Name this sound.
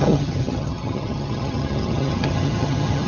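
car horn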